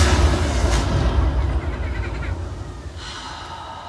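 Low rumble of fireworks booms echoing and dying away after a final burst, with a brief higher hiss of crackle a little after three seconds in.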